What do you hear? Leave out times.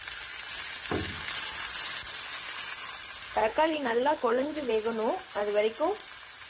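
Sliced shallots, garlic and chopped tomatoes sizzling in hot oil in a nonstick frying pan.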